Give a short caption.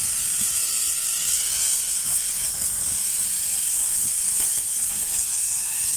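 Air plasma cutter cutting through a large steel pipe: a steady, high hiss of the arc and compressed air.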